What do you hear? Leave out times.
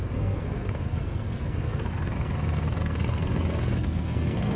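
Motorcycle engines running in the background, a steady low rumble.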